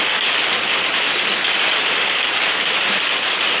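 Sponge paint roller rolling thin acrylic paint across canvas, a steady hiss.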